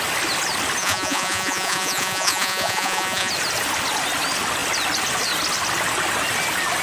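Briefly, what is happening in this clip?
Steady rush of a flowing stream, with many small birds chirping and twittering over it: short high calls and brief trills scattered throughout.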